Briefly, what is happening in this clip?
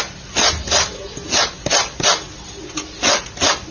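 A machete blade striking a coconut to split it open.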